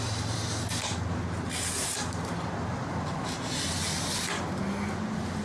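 A scrap piece scraping excess hot glue off a glued joint on an EDF pod: three short scraping strokes with sharp clicks among them.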